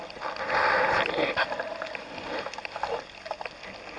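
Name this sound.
water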